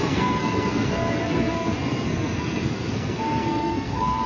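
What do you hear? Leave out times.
KRL electric commuter train pulling away along the platform, a steady rumble of wheels on rails that slowly fades.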